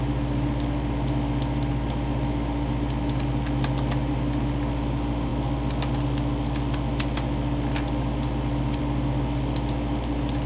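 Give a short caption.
Scattered computer keyboard and mouse clicks, irregular and spaced out, over a steady low hum.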